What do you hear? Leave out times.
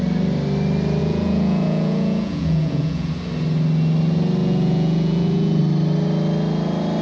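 Lexus IS F's 5.0-litre V8, fitted with long-tube headers, a tuned intake and an Xforce Varex exhaust, revving hard under load on a chassis dyno.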